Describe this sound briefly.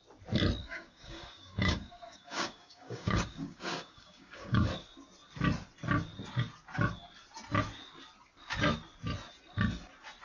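Domestic pigs, a sow with her piglets, grunting.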